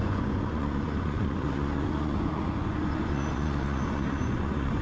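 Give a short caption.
Motorcycle engine running at low speed as the bike rolls slowly.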